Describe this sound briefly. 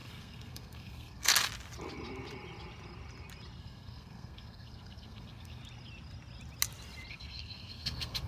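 Dawn chorus of chirping insects and frogs: short pulsed trills repeating again and again. Over it come a few sharp clicks.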